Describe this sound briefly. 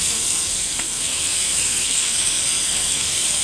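Pressure-washer lance spraying a high-pressure water jet against a truck cab's grille, a steady hiss that dips for a moment a few times.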